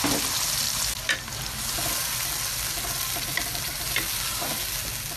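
Freshly added blended spice paste sizzling in hot oil in a pan, stirred with a wooden spatula. The spatula knocks sharply against the pan about six times, loudest about a second in.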